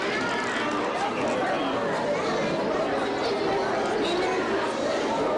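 A crowd of children chattering, with many voices overlapping at a steady level and no single voice standing out.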